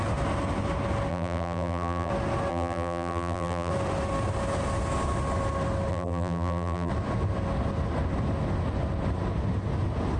Recorded from inside a car going ~65MPH with a broken Skullcandy headset microphone. All windows were open.
Car, driving, noise, open, white, whitenoise, wind, window, windows